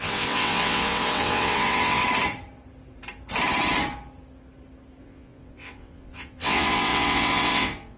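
Impact wrench hammering in three bursts, a long one of about two seconds, a short one, then one of just over a second, tightening the front axle nut on the hub.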